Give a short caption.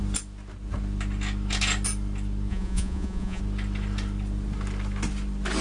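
A few separate light metallic clinks and knocks as steel main bearing caps and hand tools are handled on an engine block and workbench.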